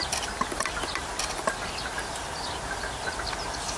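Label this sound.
bird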